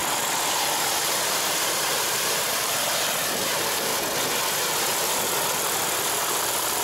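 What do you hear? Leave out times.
Iseki Japan 4075 rice combine harvester running as it cuts and threshes standing rice. Its engine and machinery make a loud, steady din.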